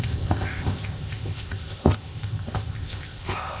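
Soft rustling as a shorn, heavily matted sheep fleece is handled and lifted, with one sharp knock about two seconds in. Under it runs a steady low hum that drops to a lower pitch about a second in.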